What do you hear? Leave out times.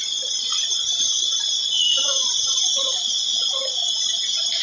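A steady, high-pitched chorus of insects droning in several layered tones.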